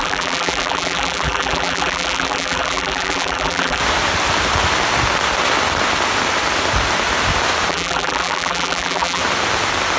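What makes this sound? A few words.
rain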